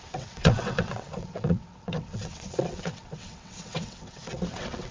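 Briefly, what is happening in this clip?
Hand-tool work at a car's plastic overhead console.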